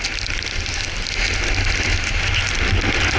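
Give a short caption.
Snow scraping and hissing under the edges of a board or skis sliding down a groomed slope.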